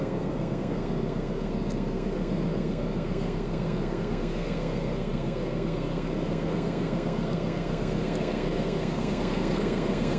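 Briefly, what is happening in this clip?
Diesel locomotive hauling a passenger train, heard from afar as a steady engine drone.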